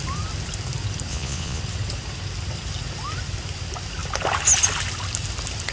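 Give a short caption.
Macaques moving through shallow muddy floodwater, water splashing faintly over a steady low rumble.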